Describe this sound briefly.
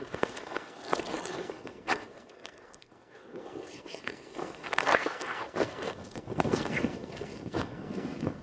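Footsteps crunching through snow and brush.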